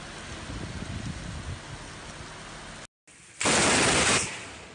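Heavy rain pouring steadily. After an abrupt cut about three seconds in comes a loud, sudden crash of thunder lasting about a second, then fading.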